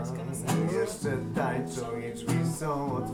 Westtünnen, Hamm, Germany - Anna's Songs...
…and continuing till dawn…
more songs at